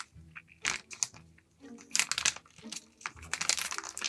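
A thick clear plastic vacuum-seal bag crinkling in irregular bursts as it is handled and cut with scissors.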